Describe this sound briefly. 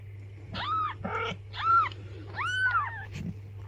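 Newborn kittens mewing.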